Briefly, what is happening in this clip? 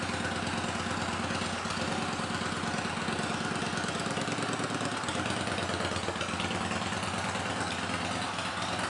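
Victory Vegas 8-Ball's 106-cubic-inch V-twin idling steadily through an aftermarket exhaust, just after being started.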